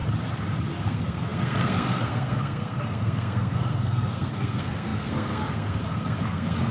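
Steady road traffic: vehicle engines running in a continuous low rumble.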